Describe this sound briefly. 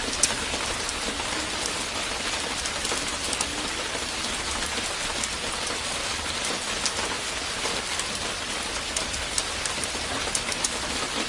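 Steady rain falling, an even hiss dotted with small drop ticks.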